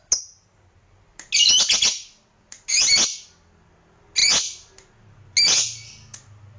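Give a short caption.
A caged lovebird calling.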